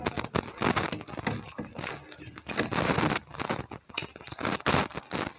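Two people eating rice and fish curry with their hands: fingers mixing rice and breaking up fish on ceramic plates, along with chewing, in many short irregular clicks and crackles.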